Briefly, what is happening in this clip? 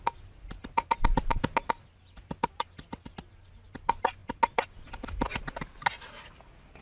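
Cleaver chopping raw meat on a thick wooden chopping block.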